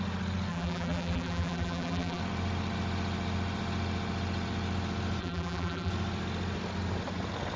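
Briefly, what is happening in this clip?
Detroit Diesel engine of a GMC bus idling steadily, heard close up at the open engine compartment.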